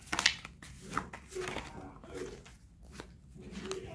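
Tarot deck being shuffled by hand: a series of short papery card slides and flicks, the loudest about half a second in, as cards are pulled from the deck.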